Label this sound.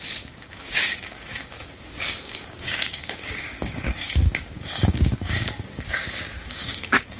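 footsteps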